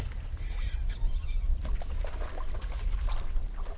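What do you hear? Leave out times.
Wind rumbling on the microphone and water lapping against a bass boat's hull, with scattered splashes as a hooked small largemouth bass thrashes at the surface.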